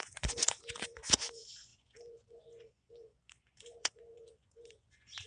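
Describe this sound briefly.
Plastic construction-toy parts handled and clicked together.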